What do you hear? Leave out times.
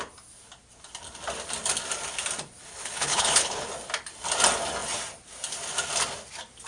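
Wooden lathe carriage on small wheels being pushed back and forth by hand along a wooden lathe bed: stretches of rolling rattle broken by sharp knocks and clicks as it starts, stops and bumps.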